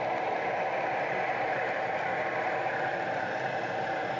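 Model diesel switcher locomotive pulling a freight train along layout track, a steady mechanical running noise with no distinct clicks or breaks.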